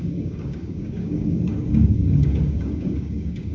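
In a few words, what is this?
thunder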